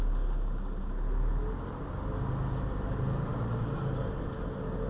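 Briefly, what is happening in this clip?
Mercedes-Benz Citaro G C2 articulated bus's diesel engine running at a standstill, heard from behind the bus.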